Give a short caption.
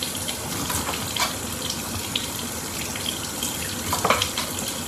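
A kitchen tap running steadily, with scattered sharp knocks and clicks of a knife cutting raw shrimp on a board.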